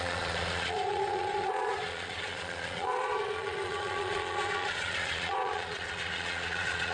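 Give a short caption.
Two Amtrak GE Genesis diesel locomotives hauling a passenger train slowly past, their engines running with a steady low drone.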